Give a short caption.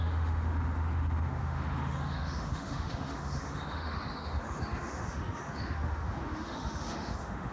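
Small songbirds singing short phrases and trills on and off, over a steady low rumble.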